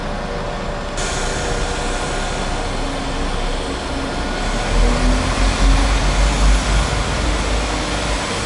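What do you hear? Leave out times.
A West Midlands Railway Class 172 Turbostar diesel multiple unit approaches and runs past along the platform.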